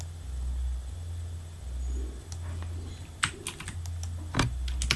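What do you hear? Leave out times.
Typing on a computer keyboard.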